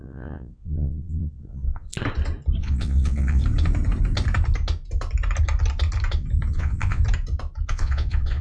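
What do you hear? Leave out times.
Fast typing on a computer keyboard.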